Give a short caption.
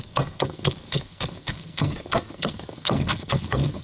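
Large kitchen knife chopping soft roasted peppers, tomatoes and eggplant on a thick wooden cutting board.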